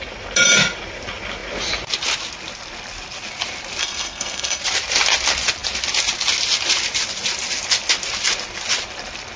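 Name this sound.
spice packet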